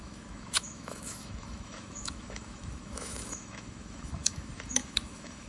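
A person eating noodle soup from a spoon: slurping and chewing, with a few sharp clicks scattered through, the loudest about half a second in and near the end.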